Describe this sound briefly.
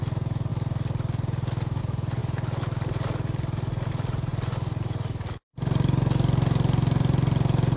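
Small motorcycle engine running as the bike rides along.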